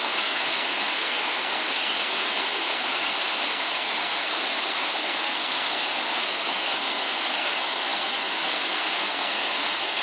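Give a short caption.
Water released through a dam's outlet gates, shooting out in wide white jets and crashing into the churning tailwater below. A loud, steady rushing roar with no breaks.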